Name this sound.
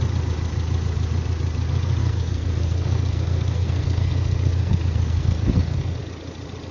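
truck engine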